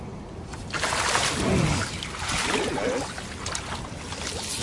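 Water splashing as a hooked leopard shark is scooped into a landing net alongside the boat, starting about half a second in.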